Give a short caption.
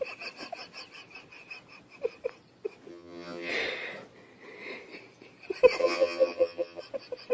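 A person laughing hard and wheezily: two long runs of rapid pulsing laughs.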